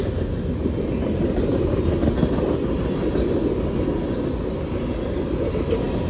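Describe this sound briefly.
Freight cars of a mixed manifest train rolling past at close range: a steady rumble of steel wheels on rail, with a light clickety-clack over the rail joints.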